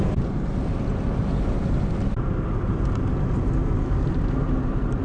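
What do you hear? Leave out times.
A car in motion heard from inside the cabin: steady road and engine noise.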